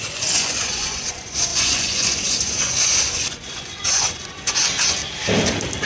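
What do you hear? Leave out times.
Hand trigger spray bottle squirting a solution onto a sapling's leaves.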